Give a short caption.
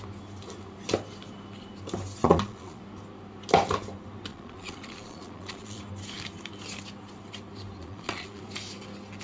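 Cardboard and paper packaging being handled and unpacked by hand: scattered rustles, scrapes, taps and a few louder knocks as a phone's retail box is taken out of its mailer and opened.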